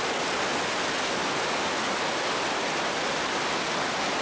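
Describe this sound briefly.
Rushing water.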